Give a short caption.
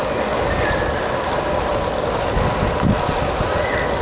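Bicycle rolling along a smooth asphalt path with a steady rattle and hum.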